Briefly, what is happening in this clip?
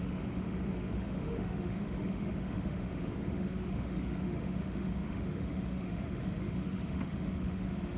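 Steady cabin noise inside an Airbus A320 taxiing with its jet engines at idle: a constant low hum with a faint steady high whine above it.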